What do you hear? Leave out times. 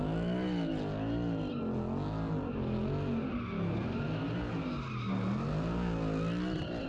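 A car doing donuts: its engine revs up and down over and over while the tires squeal without a break.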